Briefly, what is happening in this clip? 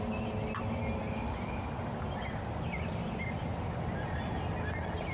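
Wild turkeys gobbling faintly in the distance, with songbirds chirping and singing throughout.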